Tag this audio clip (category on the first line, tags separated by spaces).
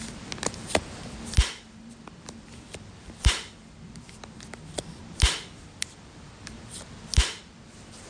Sound effects > Objects / House appliances
closeup household item recording